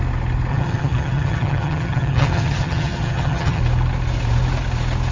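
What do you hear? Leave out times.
Diesel engine idling steadily with an even low hum.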